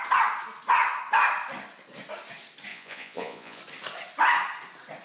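Small dogs barking excitedly while begging for a treat: about six sharp, separate barks with uneven gaps between them, the loudest near the end.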